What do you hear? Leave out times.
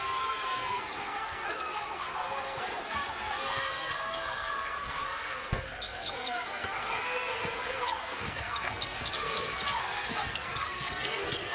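Live basketball game sound on a hardwood court: the ball being dribbled, sneakers squeaking, and voices from players and the arena crowd.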